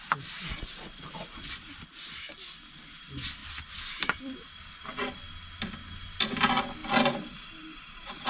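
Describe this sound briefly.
Soft rubbing and scraping as thin flatbread dough is worked with a long wooden rolling pin and spread by hand over a domed metal bread griddle. It is a string of short strokes.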